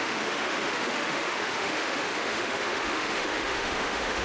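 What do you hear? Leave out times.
River water rushing steadily.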